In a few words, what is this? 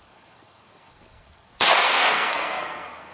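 pistol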